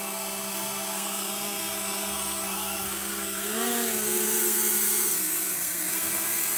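Small camera drone's propellers whining with a steady hum. The pitch swells up briefly about three and a half seconds in and again near the end as the drone climbs.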